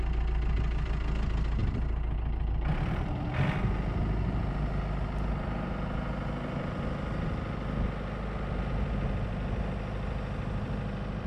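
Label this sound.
tractor engine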